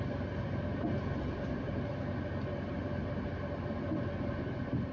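Steady low rumble inside a car's cabin with the engine running.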